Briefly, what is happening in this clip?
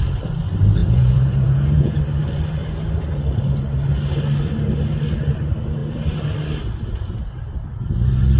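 Engine of a competition off-road safari vehicle revving hard as it is driven fast across a sandy course, its pitch shifting with the throttle.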